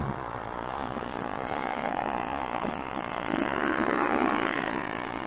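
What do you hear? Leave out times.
HPI Bullet Flux MT, a brushless electric RC monster truck, driving on loose dirt.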